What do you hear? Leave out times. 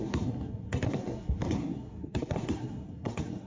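Many fireworks exploding in rapid succession, a dense run of bangs and crackles.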